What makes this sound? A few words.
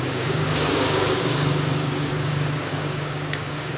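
vehicle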